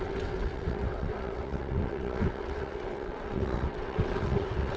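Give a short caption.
Bicycle riding noise with wind rushing over the microphone.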